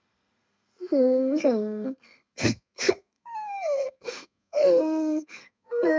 Speech > Solo speech
Young child or toddler crying
This is Dr Yemisi Ekor imitating a young child crying. Recorded in a room with minimal background sound on my iPhone 12, no processing. We use this sound to enhance realism of healthcare simulations. First used University of Ghana Medical Centre MTSC for SimPACT May 2025.
simulation, child, crying